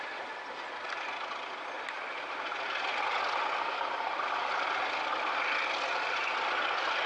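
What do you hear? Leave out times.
A Class 37 diesel-hauled test train running away.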